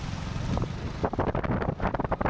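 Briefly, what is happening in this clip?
Motorcycle riding through shallow floodwater, its engine running under water splashing from the wheels, with wind buffeting the microphone.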